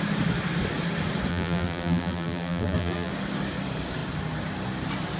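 Go-kart engines running steadily as several karts circle the track, with a brief knock about halfway through.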